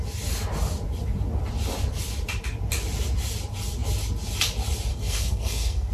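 Small paint roller with yellow paint being pushed across paper in short strokes, a faint rubbing stroke every second or so, several in a row.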